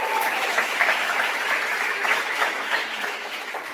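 Audience applauding, many hands clapping at once, dying down near the end.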